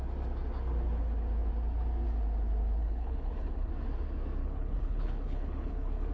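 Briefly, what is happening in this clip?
Kubota tractor's diesel engine running steadily at high rpm, driving the PTO-powered front snow blower as it clears snow, heard from inside the closed cab.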